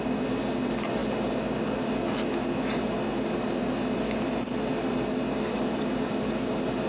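Metal fork picking tossed salad out of a plastic container, with chewing: a few sharp, scattered clicks and crunches over a steady low hum.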